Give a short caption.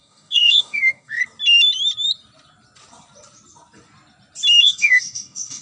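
Oriental magpie-robin (kacer) singing in separate bursts of quick whistles, trills and down-slurred notes.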